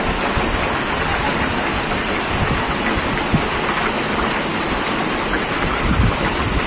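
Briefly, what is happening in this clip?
Stream water running over rocks: a steady, even rush with no pauses.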